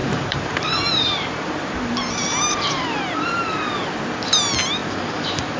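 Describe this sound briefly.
Very young kittens mewing: several high, thin mews that rise and fall in pitch, some short and sharp.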